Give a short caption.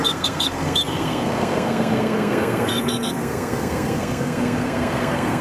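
Farm tractors driving past one after another, their diesel engines running with a shifting pitch and tyres on the road surface.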